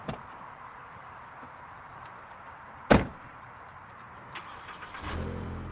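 A car door slams shut a little after two and a half seconds in; near the end the car's engine starts and runs at a steady idle.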